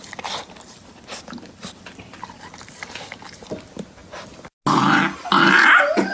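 Corgi puppy eating from a bowl: faint chewing and licking clicks. About four and a half seconds in it turns louder as the puppy nips and mouths at a hand, ending in a short cry whose pitch bends up and down.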